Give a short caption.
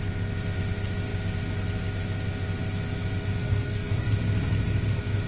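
Helicopter engine and rotor noise: a steady drone with a strong low hum and several steady whining tones above it.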